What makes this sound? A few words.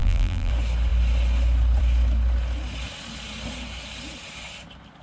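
aerosol spray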